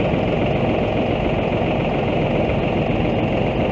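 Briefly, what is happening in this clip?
New Holland tractor engine cranking and catching.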